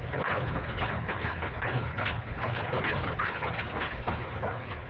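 Hands working a stiff dough in a large steel trough: irregular knocks and scrapes of hands and dough against the metal, about two or three a second, over a steady low hum.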